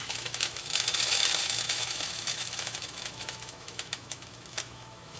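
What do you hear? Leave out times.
A silicone spatula stirring rice in water in an enamelled cast-iron pot.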